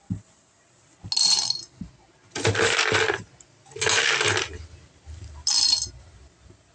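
Raw peanuts poured and dropped into a dry iron kadai, rattling on the metal in four separate pours; the middle two last nearly a second each, the first and last are short.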